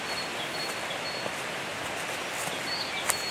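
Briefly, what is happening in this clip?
Forest ambience: a steady hiss of background noise with scattered short bird chirps and calls, and a few faint clicks.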